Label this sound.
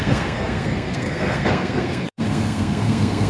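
tram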